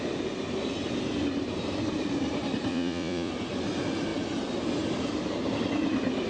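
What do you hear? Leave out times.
Electric passenger train, a class 362 locomotive and its coaches, passing close at speed: wheels rumbling and clattering over the rails.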